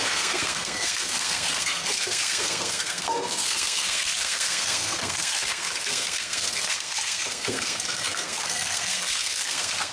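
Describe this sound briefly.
Wooden planks being crushed and torn apart in a shredder with crankshaft rotors: continuous dense cracking and splintering of wood, with brief lulls between pieces.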